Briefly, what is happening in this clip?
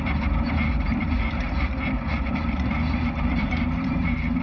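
Off-road vehicle's engine running steadily as it drives a dirt trail, one continuous drone with small rises and falls in pitch.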